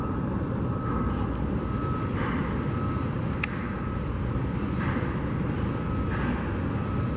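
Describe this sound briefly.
Steady rumble of road traffic, with several vehicles swelling past in turn.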